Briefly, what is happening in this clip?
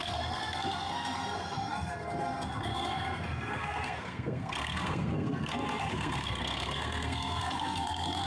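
Farm tractor engine running steadily as its front loader digs and lifts soil.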